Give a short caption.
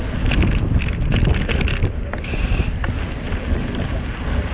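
Mountain bike being ridden over a dirt trail: a constant low buffeting of wind on the microphone, with frequent short rattles and knocks from the bike over bumps.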